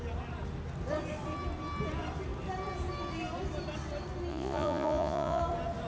Erchong Floodway, Sanzhong District, New Taipei City - singing
Square in front of the temple, a group of people are singing, Rode NT4+Zoom H4n
Sanzhong District, New Taipei City, Taiwan, 12 February 2012